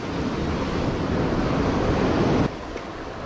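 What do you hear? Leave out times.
Ocean surf breaking and washing in over a rocky shore, swelling and ebbing in several slow surges.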